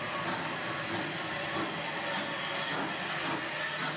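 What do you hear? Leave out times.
Bulleid West Country class steam locomotive 34092 drawing its train slowly past, with a steady hiss of steam from its open cylinder drain cocks.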